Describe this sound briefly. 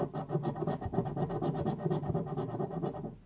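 A scratch-off lottery ticket being scraped with a small flat tool on a wooden table.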